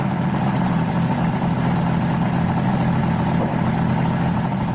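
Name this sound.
model engine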